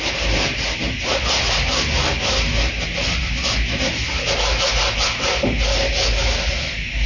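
Paintbrush scrubbing oil paint onto canvas: a rough, scratchy rubbing in quick, irregular strokes, several a second.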